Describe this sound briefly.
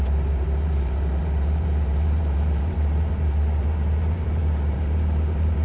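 Suzuki Samurai's four-cylinder engine running steadily as it drives slowly along a dirt track, heard from inside the cab as a low, even drone.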